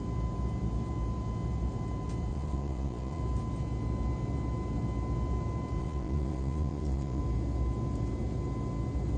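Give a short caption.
Airliner cabin noise in flight: a steady, even roar with a thin steady whine running through it.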